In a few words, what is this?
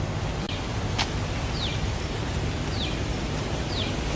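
bird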